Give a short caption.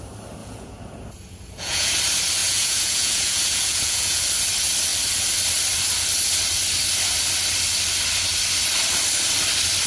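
Oxy-fuel cutting torch cutting through steel plate.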